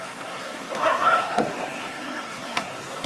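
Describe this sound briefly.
Distant shouts and calls from canoe polo players and spectators come and go over a steady background hiss.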